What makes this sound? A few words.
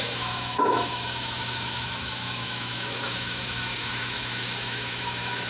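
pressure canner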